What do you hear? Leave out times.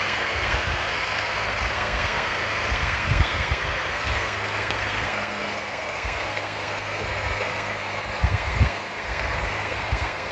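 River water rushing over a shallow riffle and gravel bar: a steady, even wash.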